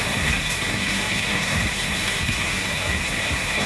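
A steady low mechanical hum runs under the scene, unchanged throughout, with a few faint ticks over it.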